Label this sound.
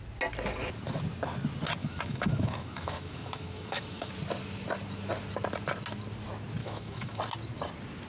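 knocking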